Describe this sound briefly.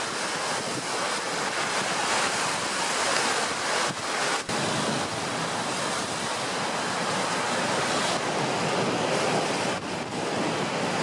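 Storm wind gusting hard over a lake, with whitecapped waves slapping and breaking against the shore and embankment, and heavy wind buffeting on the microphone. The rush swells and eases with the gusts.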